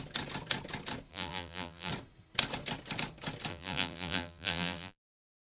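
Typewriter keys being struck in a quick, uneven run of clacks, with a brief pause about halfway through, stopping suddenly about four and a half seconds in.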